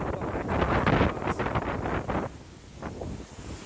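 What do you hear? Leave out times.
Strong wind buffeting a phone microphone outdoors in gusts.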